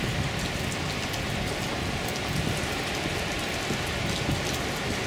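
Rain pattering steadily, a fine ticking of drops over an even hiss, with a low rumble underneath.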